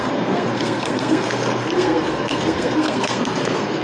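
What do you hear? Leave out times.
Sheet of paper folded and creased by hand, giving scattered short crisp crackles and clicks as it is pressed and flattened.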